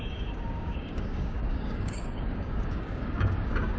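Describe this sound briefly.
City street traffic: a steady low rumble of passing vehicles.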